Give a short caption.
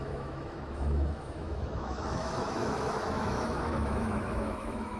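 City street traffic running past.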